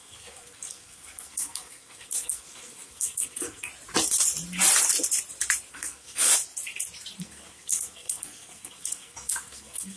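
Scattered small clicks, taps and crackles of plastic toy pieces and play dough being handled, with a louder crackling rustle about four and a half seconds in.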